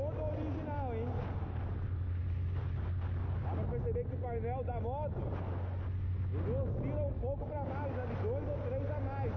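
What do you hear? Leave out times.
160 cc motorcycle engine accelerating hard through the gears.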